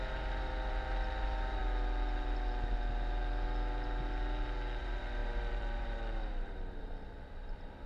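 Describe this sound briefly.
Paramotor engine and propeller running in flight.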